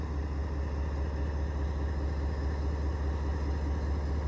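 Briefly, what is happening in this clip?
Train on the rails.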